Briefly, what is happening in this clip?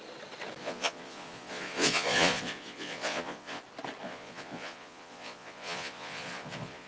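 Irregular rustling, scraping and clicking as a long plastic cable tie, with a wire taped to it, is fed down behind plastic dash trim panels.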